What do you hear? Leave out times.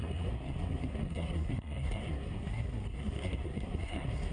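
Steady rush of wind and road rumble on a bicycle-mounted action camera's microphone during a fast road-bike descent, with no breaks or changes.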